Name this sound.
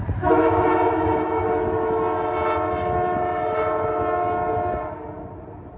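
train horn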